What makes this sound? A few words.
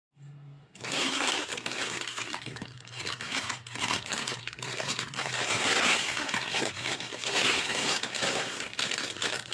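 cellophane wrap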